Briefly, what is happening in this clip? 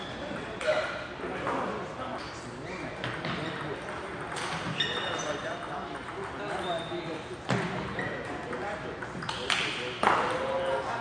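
Table tennis balls clicking sharply off paddles and tables in irregular rallies, some hits with a short high ring, from several tables at once.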